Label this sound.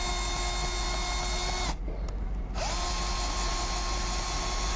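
drill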